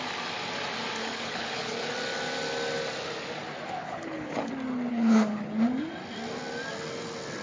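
Electric motor and 20-inch propeller of a large RC AT-6 Texan model running as it taxis. About four and a half to five and a half seconds in, its tone slides down and then rises sharply, the loudest moment.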